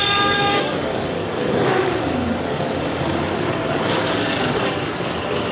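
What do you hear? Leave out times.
Many motorcycles riding past slowly in a procession, their engines revving so the pitch rises and falls over and over.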